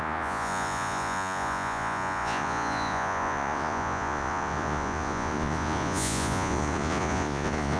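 New York City Subway R62A train running on elevated track: a steady rumble that grows louder, with a thin high whine or wheel squeal over it and a short hiss about six seconds in.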